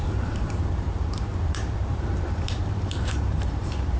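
A few sharp, light clicks over a steady low hum, as a salt-soaked etching pad is worked on a stencilled steel blade to electro-etch it. The loudest click comes just before halfway, and three more follow in the next second and a half.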